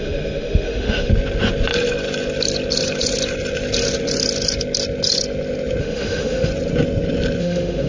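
Cricket chirping: a run of short, very high-pitched bursts between about two and a half and five seconds in, over a steady low hum.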